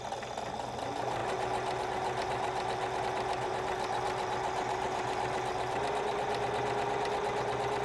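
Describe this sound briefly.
Electric Singer sewing machine stitching a half-inch seam through layered cotton.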